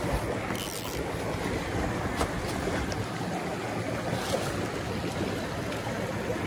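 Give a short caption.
Small mountain creek running steadily, water trickling and splashing over a log cascade.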